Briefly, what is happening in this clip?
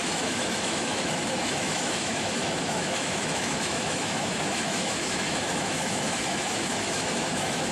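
Wagons of a freight train, covered hoppers and boxcars, rolling past close by at a steady speed: a loud, unbroken noise of steel wheels running on the rails and the wagon bodies rattling.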